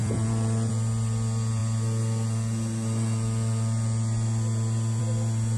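Homemade key-cutting machine's 12-volt motor running steadily with a constant electric hum, its cutter spinning free without cutting.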